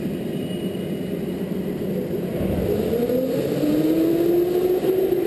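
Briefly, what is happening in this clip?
Electric go-kart motor whining over road and wind noise.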